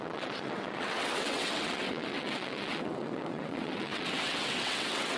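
Wind buffeting the microphone and water rushing past the hull of a motorboat under way, a loud steady hiss that swells louder about a second in and again from about four seconds in.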